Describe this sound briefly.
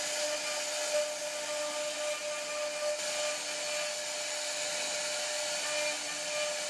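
CNC router spindle running at a steady high whine while its carving bit cuts a relief pattern into a wooden board, with a rough cutting hiss that swells and dips as the bit moves through the wood.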